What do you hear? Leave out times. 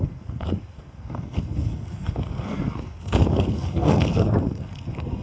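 Wind buffeting a phone's microphone in uneven gusts, mixed with rustling of dry scrub close by.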